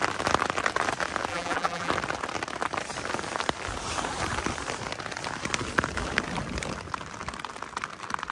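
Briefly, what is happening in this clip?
Rain falling steadily, with many individual drops ticking sharply on a nearby surface.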